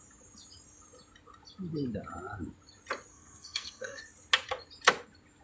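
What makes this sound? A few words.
handling noise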